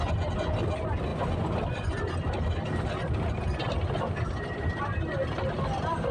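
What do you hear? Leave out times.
Steady engine and road noise heard from inside a moving vehicle, with people talking over it.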